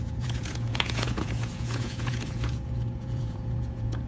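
Paper banknotes rustling and flicking softly as a stack of $50 bills is counted by hand, a few light flicks with the sharpest about a second in.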